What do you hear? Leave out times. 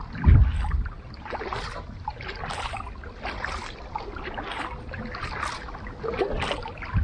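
Kayak paddle strokes.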